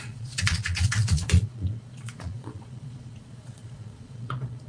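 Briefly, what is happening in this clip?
Typing on a computer keyboard.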